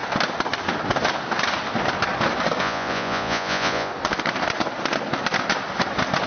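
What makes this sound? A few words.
firecrackers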